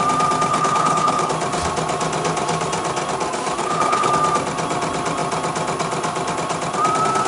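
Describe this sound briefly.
CNY E900 portable embroidery machine stitching a design.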